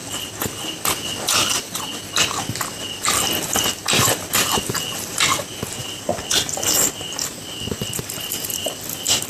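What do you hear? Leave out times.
Close-miked eating sounds from a hand-eaten meal of fried pork leg, rice and king chilli: steady wet chewing and lip smacking, with a few louder, longer slurping mouth sounds spaced through it.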